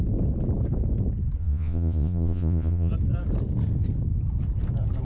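Wind buffeting the microphone in a steady low rumble, with faint voices in the background.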